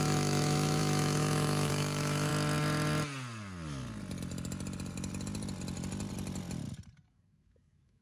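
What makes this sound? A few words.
brush cutter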